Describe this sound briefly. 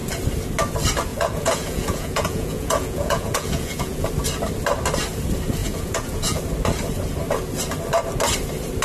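Steel ladle stirring and scraping chopped onions, garlic and ginger in a metal kadai, with frequent sharp clinks of the ladle on the pan over a steady frying sizzle.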